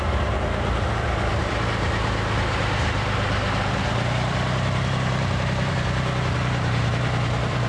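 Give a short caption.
Turbocharged six-cylinder engine of a modified John Deere 4020 pulling tractor idling loudly and steadily through its open straight stack.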